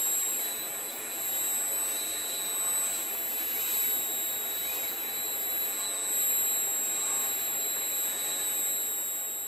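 FANUC industrial robot arm running its program: a steady high-pitched whine over a constant hiss, with no clear changes as the arm moves the marker.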